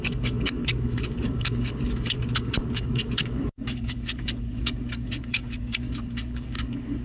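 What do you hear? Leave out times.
Irregular sharp clicks and taps from hand work on a small piece of pine, over a steady low hum.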